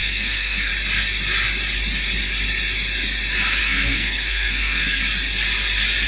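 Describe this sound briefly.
Abrasive blast cabinet in use: a steady hiss of compressed air and grit blasting rust off the tank and burner of an old blowtorch, with a low hum underneath.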